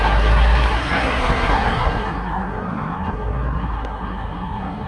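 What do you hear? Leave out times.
Wind rushing over a bicycle-mounted camera's microphone while riding, with road noise.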